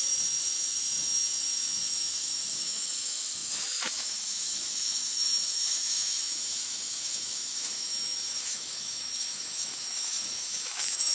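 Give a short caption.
CNC plasma cutter torch cutting steel plate.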